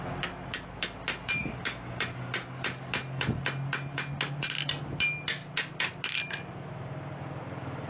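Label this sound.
hammer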